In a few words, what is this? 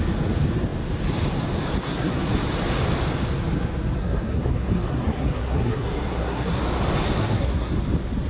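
ocean waves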